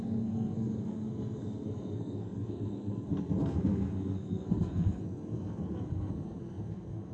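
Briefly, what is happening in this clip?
Siemens Combino Plus low-floor tram running, a steady rumble of wheels on rail with a low hum that swells and fades several times and faint high motor whine shifting in pitch.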